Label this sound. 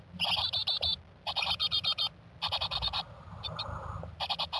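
bird nestlings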